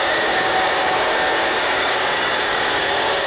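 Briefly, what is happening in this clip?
Osaka 2300 W abrasive cut-off saw with its disc grinding steadily through thick steel (4–5 mm), a loud, even whine under load with no let-up.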